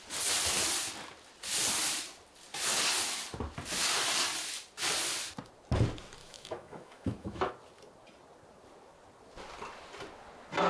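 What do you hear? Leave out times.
Hand-tool work on a hard surface. A few knocks.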